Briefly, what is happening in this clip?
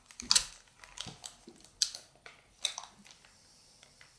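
Anti-static bag crinkling and clicking as a motherboard is shifted and turned on it by hand: scattered short crackles.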